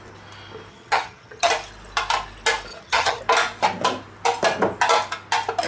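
A plastic container knocked against a stainless-steel pan to shake chopped egg out of it: a quick, irregular run of sharp clattering knocks.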